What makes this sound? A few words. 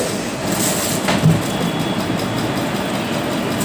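hair dryer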